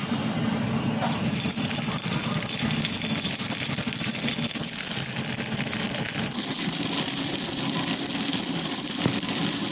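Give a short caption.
Tteok (rice cake) skewers frying and sizzling in hot oil in a frying pan.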